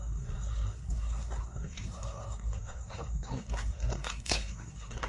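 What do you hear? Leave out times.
Close-miked eating by hand: chewing and wet mouth sounds, with fingers squishing rice and curry together and tearing at a whole curried chicken. Many small sticky clicks and crackles follow one another without pause.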